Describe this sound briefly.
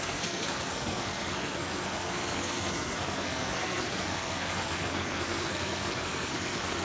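Stainless-steel French fries production line running: a steady hiss over a low machine hum, unchanging throughout.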